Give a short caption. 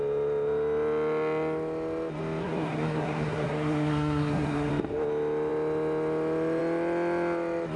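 Kawasaki Z900RS Cafe's inline-four engine running under load on a winding road.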